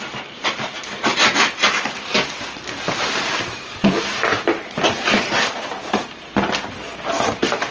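Corrugated cardboard box flaps being pulled open and handled: irregular rubbing and scraping of cardboard with scattered light knocks and clicks.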